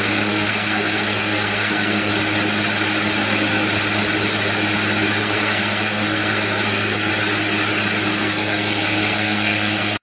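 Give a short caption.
Steady low mechanical hum over a faint hiss, unchanging.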